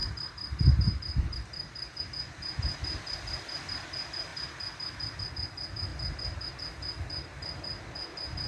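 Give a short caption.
A cricket chirping in a fast, even high-pitched trill.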